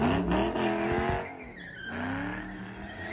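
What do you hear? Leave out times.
Ford Mustang engine revving hard while the car spins donuts, with tyres screeching and skidding on the pavement.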